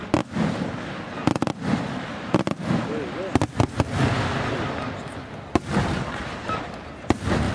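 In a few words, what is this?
fireworks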